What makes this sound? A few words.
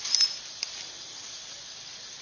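ambience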